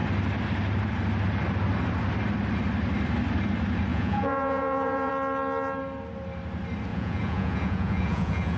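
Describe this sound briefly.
Diesel freight locomotive's horn sounding three blasts, each a chord of several notes.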